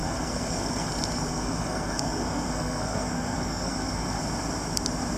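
Fire trucks' diesel engines running steadily, a constant hum, with a few light clicks.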